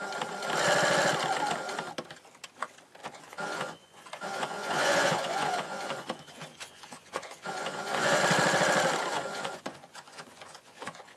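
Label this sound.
sewing machine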